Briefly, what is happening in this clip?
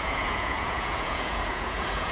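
Trains at a station. First a train pulls away with a whine of several tones rising in pitch as it speeds up, over rumbling and clacking wheels. After a sudden cut, another train runs with a high whine that slowly falls.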